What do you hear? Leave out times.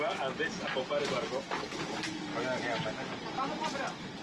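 Indistinct crew voices inside a yacht's cabin, with scattered knocks and clatter.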